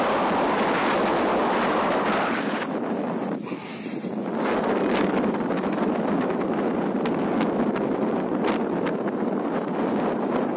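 Strong wind blowing over the microphone beside a wide, choppy river: a loud, steady rushing noise that eases for about a second around three seconds in and cuts off suddenly about a second before the end.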